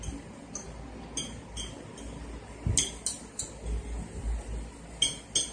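Spoon and fork clinking and scraping against plates during a meal: scattered sharp clinks, loudest in a cluster about two and a half seconds in and again near the end.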